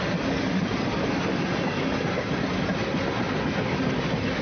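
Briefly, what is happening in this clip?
Freight train of tank cars rolling past at steady speed: a continuous rumble of steel wheels on the rails with a rhythmic clickety-clack over the rail joints.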